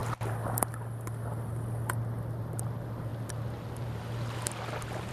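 Steady low drone of a motorboat's engine out on the river, with wind noise on the microphone and a few sharp clicks.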